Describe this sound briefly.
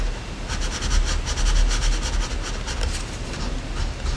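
Black Crayola wax crayon scratching faintly on drawing paper in many short, quick, irregular strokes, building up fur texture.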